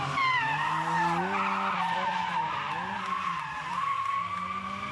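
Ford Sierra rally car's engine revving hard at speed through a bend and pulling away, with tyre squeal in the first second or so. The engine pitch drops and climbs again about three seconds in.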